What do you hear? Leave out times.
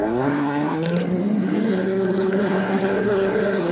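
Snowmobile engine revving hard with its track spinning and throwing snow.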